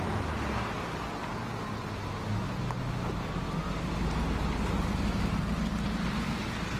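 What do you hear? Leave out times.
Mercedes-Benz SLR McLaren's supercharged 5.4-litre V8 running as the car drives past and pulls away.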